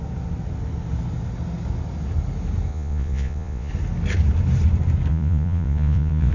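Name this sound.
car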